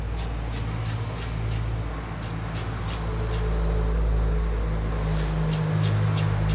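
Kitchen knife chopping a carrot into thin strips on a wooden cutting board: quick taps of the blade on the board, about three a second, over a steady low hum.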